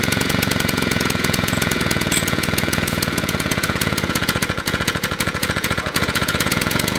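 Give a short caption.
Vintage Jacobsen 321 two-stroke lawn mower engine, about 3 horsepower, running on a mini bike with a rapid, even firing.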